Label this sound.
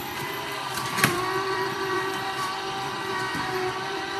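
juicer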